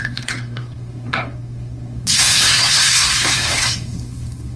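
A few light clicks and taps against a metal pot, then about two seconds in, water runs into the pot of dry basmati rice for about a second and a half and tails off.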